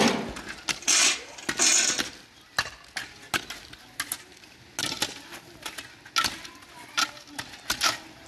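Irregular sharp knocks and clacks, about two a second, with a few brief scraping noises in the first two seconds.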